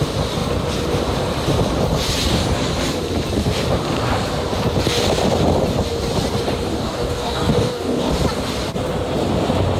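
Wind buffeting the microphone on an open jet boat running at speed, over the steady rush of the boat and water with a faint steady whine underneath. Two brief surges of hiss come about two and five seconds in.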